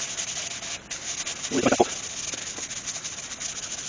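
Cloth pad rubbing sanding sealer onto the back of an ash bowl: a steady dry rubbing hiss with a fine, fast grain.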